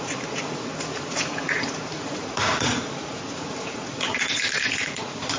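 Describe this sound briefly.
Kitchen prep sounds. A sharp knock.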